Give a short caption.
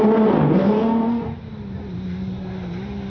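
Off-road rally vehicles racing on dirt, engines revving hard, the pitch climbing and falling again and again through gear changes and lifts.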